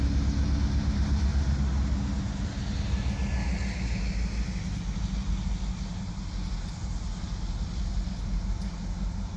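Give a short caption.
Diesel locomotives running as they approach.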